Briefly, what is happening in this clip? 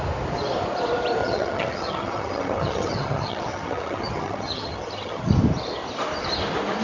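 Eurasian tree sparrows chirping: a faint, continuous series of short, high chirps.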